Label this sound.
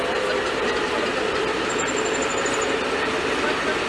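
train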